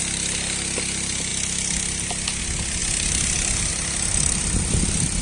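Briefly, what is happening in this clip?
Water jet spraying from a hose over orchard trees, a steady hiss, over a steady low mechanical hum.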